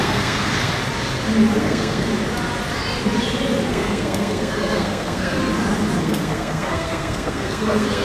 Metro trip from Republique to Rambuteau, Paris
Metro trip from Republique to Rambuteau. Some wind. Binaural recording.
Paris, France, September 2010